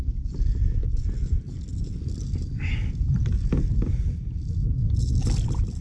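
Freshwater drum (sheepshead) grunting at the surface, a low, choppy drumming made by muscles working against its swim bladder.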